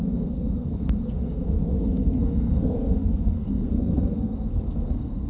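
Steady low rumbling noise that wavers in loudness, with a faint click about a second in.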